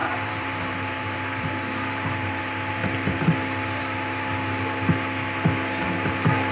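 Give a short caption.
Steady low electrical hum made of several steady tones, with a few faint scattered clicks.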